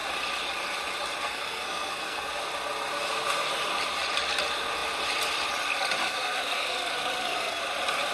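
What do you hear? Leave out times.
Onboard sound of a racing go-kart running on an indoor track, its motor note rising and falling with the throttle through the corners.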